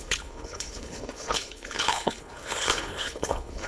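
Close-miked mukbang eating sounds: chewing and wet mouth clicks of a person eating rice with curry, along with fingers mixing rice on the plate. The clicks come irregularly, several a second.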